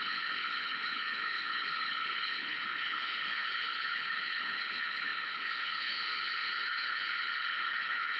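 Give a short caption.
Forge burner running with a steady hiss while a workpiece heats in it.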